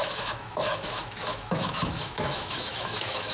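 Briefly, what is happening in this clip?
Wooden spoon stirring and scraping a thick butter-and-flour roux around a nonstick saucepan as it cooks, with irregular knocks of the spoon against the pan; this is the roux stage of a cheese sauce.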